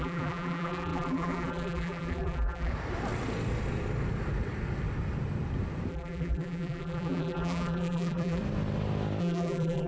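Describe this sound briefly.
Road traffic passing: one vehicle after another swells up and fades away over a steady low engine rumble.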